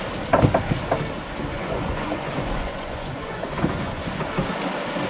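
Wind and water rushing past an aluminium sailing catamaran under way: a steady, noisy rush with wind buffeting the microphone. A few short knocks come about half a second in.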